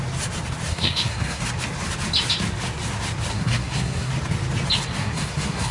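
A wide bristle brush scrubbing linseed oil over a dry oil painting on canvas in quick back-and-forth strokes, a faint repeated scratching. A bird chirps briefly three times.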